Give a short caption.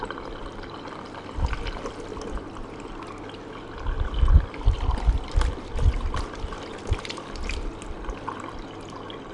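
Handheld shower sprayer running water onto hair and splashing into a plastic shampoo basin, as fingers work through the wet hair.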